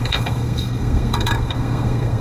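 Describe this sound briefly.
A few sharp clicks from a Resideo gas control valve on a gas water heater as its knob is worked to light the pilot.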